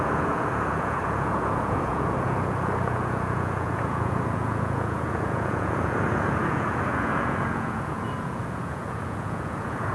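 Yamaha scooter engine running steadily at road speed, with wind and road noise and a low hum; it eases off about seven seconds in and picks up again near the end.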